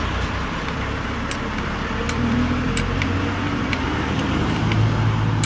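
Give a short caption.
Passing road traffic.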